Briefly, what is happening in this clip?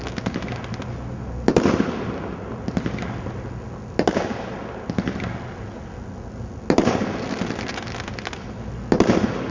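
Brothers Pyrotechnics 'Exploding Cherries' 16-shot combination roman candle firework cake firing its shots one after another.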